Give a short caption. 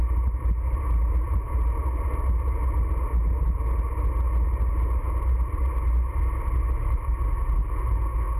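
Loud, steady wind buffeting a GoPro camera mounted on a road bike's handlebars while riding at speed, a deep rumble with a constant hum over it.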